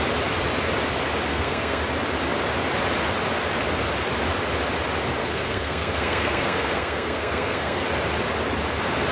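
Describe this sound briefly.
Heavy downpour: rain falling in a steady, unbroken hiss, with water pouring off a roof edge and splashing onto glazed earthenware jars and brick paving below.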